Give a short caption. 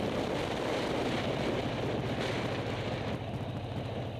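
Harley-Davidson Shovelhead V-twin motorcycle engine running while riding, under the rush of wind over the microphone.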